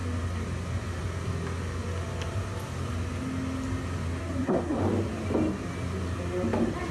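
Steady low background hum, with three short clacks or rustles a little past the middle.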